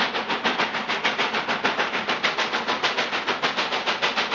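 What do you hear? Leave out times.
Steam locomotive approaching under steam, its exhaust beating in a fast, steady rhythm over a continuous hiss.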